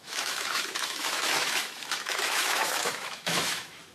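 White packing paper crinkling and rustling as it is pulled off and crumpled away from a heavy ceramic utensil crock. The crackling is a steady stream with a short break just before the end.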